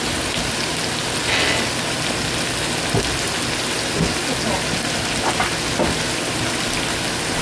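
Chicken and vegetables cooking in a copper pan: a steady sizzling hiss with a few brief pops.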